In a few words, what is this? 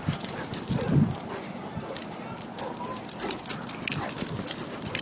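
dog tags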